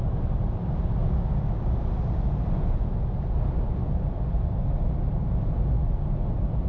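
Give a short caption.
Scania P410 truck on the move: a steady low rumble of engine drone and road noise, with no change in engine pitch.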